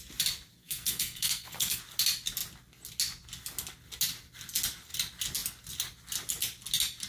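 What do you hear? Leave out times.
A ratchet tie-down strap being cranked tight.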